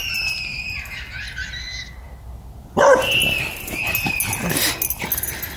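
Children screaming in long, high-pitched shrieks, and a dog barking once, loudly, a little past halfway.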